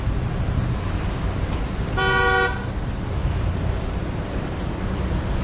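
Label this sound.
car horn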